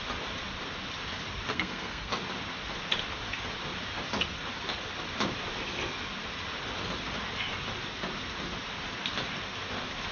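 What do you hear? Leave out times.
Steady heavy rain falling, with scattered sharp clicks and drips over it.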